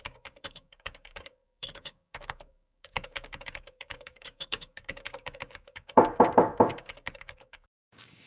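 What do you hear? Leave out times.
Laptop keyboard being typed on in quick, uneven clicks. Two louder knocks break in.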